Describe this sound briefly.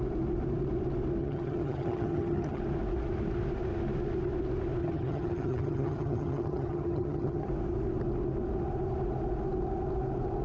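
Steady rush of wind on a bike-mounted camera's microphone, with tyre rumble from a gravel bike rolling fast over a wet gravel road.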